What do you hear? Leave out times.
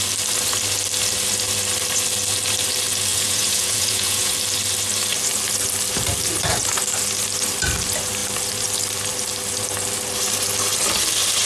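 Sliced onions sizzling as they fry in hot oil in a stainless steel pot, with a few knocks from stirring.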